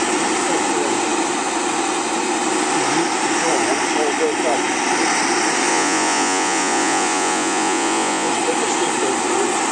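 Ceramic gas burner of a model steam boiler running with a loud, steady rushing noise that has no beat; the burner is overheating.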